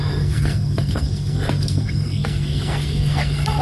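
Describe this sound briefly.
Climbing shoes and hands scuffing and scraping on the boulder's rock in short, irregular scrapes and taps as the climber works up the top-out. Underneath runs a steady high insect drone and a steady low hum.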